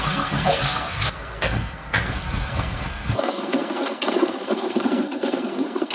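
White wine poured into a hot pot of browned soup vegetables (potatoes, onions, cauliflower), sizzling and bubbling as it deglazes the browned residue on the bottom, with many small crackling pops.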